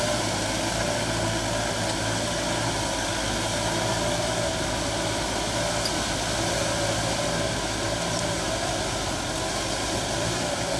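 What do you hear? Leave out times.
Kubota M6040S tractor's diesel engine running steadily under load, pulling a rotary tiller through flooded paddy mud.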